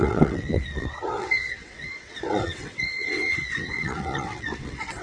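Spotted hyena growling and squealing under attack from African wild dogs, mixed with the dogs' thin, high-pitched twittering chirps about half a second in and again around the middle.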